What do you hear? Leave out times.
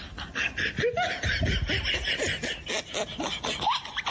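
Laughter over rapid rhythmic clicks.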